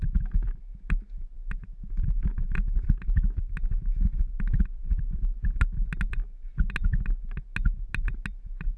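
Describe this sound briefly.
Mountain bike clattering and knocking hard over rough, rooty, stony ground during a fast downhill descent, over a constant low wind rumble on the microphone.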